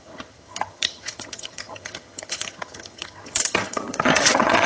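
Plastic wrapping on a robot's battery pack crinkling as it is opened: a few light clicks of handling, then loud, dense crinkling from about three and a half seconds in.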